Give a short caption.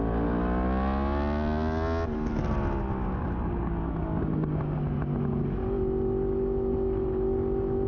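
Yamaha R1 inline-four heard from on the bike at race pace, over wind rush.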